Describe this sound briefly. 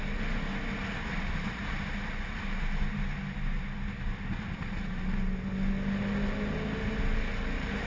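Car driven hard on a race track: continuous engine and road noise, the engine pitch rising and falling with throttle and gear changes.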